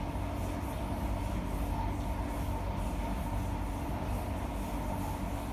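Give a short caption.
SMRT C151A metro train heard from inside the car while running at speed.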